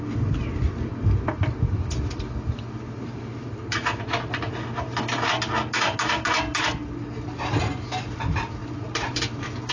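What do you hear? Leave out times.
Hand tools and small metal parts clicking and rattling against a Sumo SR150M gasoline engine while it is worked on.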